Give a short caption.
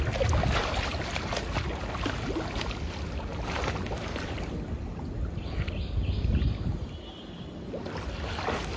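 Water splashing from a swimmer's front-crawl arm strokes and kicks: a continuous wash with many short splashes.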